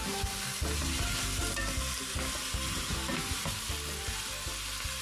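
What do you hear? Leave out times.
Whole crabs and sliced onion sizzling in hot oil in a frying pan, stirred and turned with wooden utensils that knock and scrape irregularly against the pan.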